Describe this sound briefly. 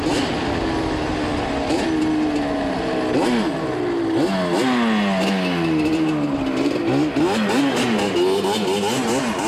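Yamaha Banshee ATV's twin-cylinder two-stroke engine under way.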